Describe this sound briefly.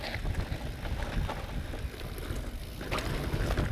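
Mountain bike (a Specialized Enduro Elite 29) riding fast down a dry dirt and gravel singletrack: knobby tyres crunching and skittering over loose dirt, with a steady stream of rattles and knocks from the bike over roots and rocks.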